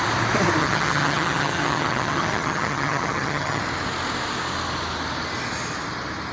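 Cars passing on a city road: a steady hiss of tyres and engines, a little louder in the first couple of seconds and easing off toward the end.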